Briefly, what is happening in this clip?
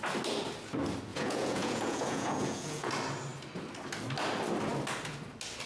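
Irregular knocks, scrapes and rustling of people moving through a rubble-strewn room.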